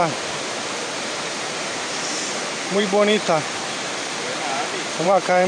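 Steady rushing of a creek's flowing water.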